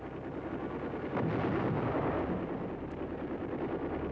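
An explosion: a sharp crack about one and a half seconds in, then a long rolling rumble, over a steady low drone.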